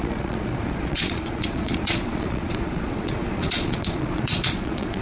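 Irregular small clicks and crackles as a screwdriver pries a TV panel's display board loose from the double-sided tape holding it, the tape peeling free bit by bit.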